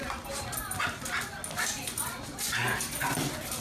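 A small dog giving a string of short whines and yips while playing, with the two loudest coming about three seconds in.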